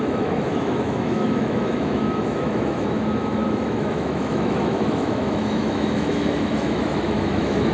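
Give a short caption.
Steady ambient noise of a busy railway station: a continuous low hum and rumble under a faint murmur of people's voices, with no sudden events.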